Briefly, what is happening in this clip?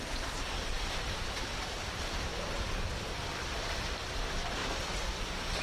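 Steady rush of wind, waves and boat spray, mixed with the drone of outboard engines on center-console boats running through choppy inlet water.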